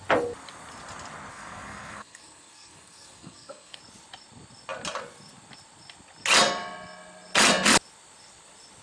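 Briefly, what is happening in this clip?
Cordless drill running in several short bursts, mixed with metal clanks and knocks from work on the tractor's exhaust and sheet metal.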